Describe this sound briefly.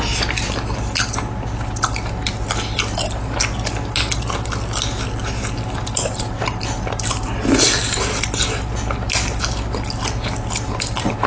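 Close-up eating sounds of tteokbokki: chewing and small clicks of wooden chopsticks against a plate throughout.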